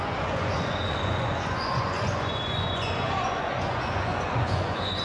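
Busy volleyball gym din: a steady babble of players and spectators across several courts, with balls thudding on the hardwood floor. A few short high squeaks come through, about one and a half, two and a half and five seconds in.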